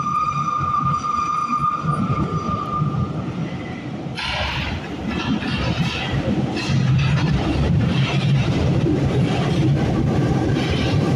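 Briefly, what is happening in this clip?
Paris Métro line 10 train (MF 67 stock) passing through the station on the opposite track without stopping: wheel and rail rumble with a motor whine in several steady tones.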